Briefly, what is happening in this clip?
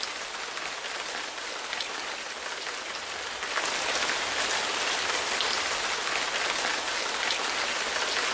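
Hard rain falling steadily, a dense hiss with fine drop ticks.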